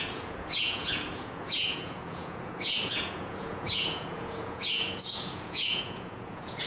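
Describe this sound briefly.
Small bird chirping.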